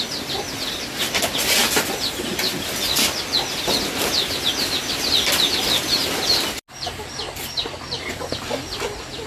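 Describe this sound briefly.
Chicks peeping continuously: a rapid string of short, high, falling peeps, with a few faint knocks.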